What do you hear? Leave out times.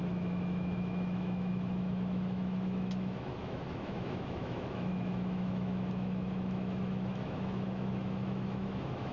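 Car cruising at motorway speed, heard from inside the cabin: a steady engine drone over tyre and road noise.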